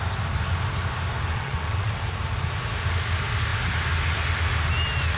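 Claas Lexion combine harvester working in grain: a steady low engine drone with an even rush of threshing and chopping noise over it.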